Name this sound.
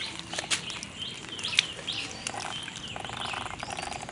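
pouring water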